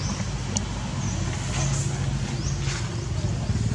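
Steady low motor hum with a few short, high sliding chirps over it.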